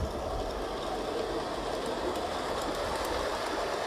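Gas-fired 7/8th-scale Accucraft Decauville 0-4-0T live-steam locomotive and its coaches running on a garden railway track: a steady rolling noise with light clicks of the wheels on the rails.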